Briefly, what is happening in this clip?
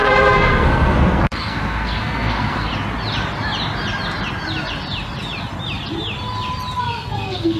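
Outdoor yard ambience.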